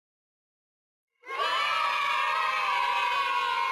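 A group of children cheering, starting suddenly about one and a half seconds in and held loud and steady.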